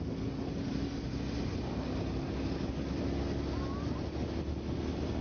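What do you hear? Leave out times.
Steady drone of a vehicle driving along a road: a low engine hum with a held, slightly wavering tone over road and wind noise on the microphone.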